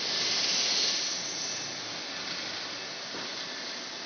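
Steady mechanical running noise, an even rush that is loudest about a second in and then settles a little lower.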